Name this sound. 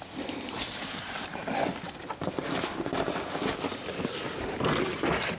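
footsteps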